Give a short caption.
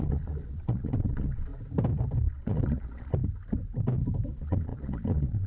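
Water washing against the hull of an Edon TS515 sculling boat as it is rowed, mixed with wind on the microphone.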